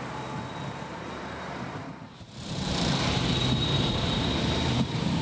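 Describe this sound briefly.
Low-floor electric tram running on its rails, a steady rolling rumble mixed with road traffic.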